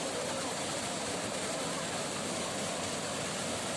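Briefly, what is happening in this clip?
Shallow water rushing steadily over a paved causeway across a forest stream.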